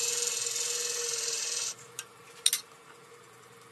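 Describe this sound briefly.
A skew chisel shaving a spinning tea tree (melaleuca) spindle on a wood lathe: a steady shearing hiss over the lathe's constant hum.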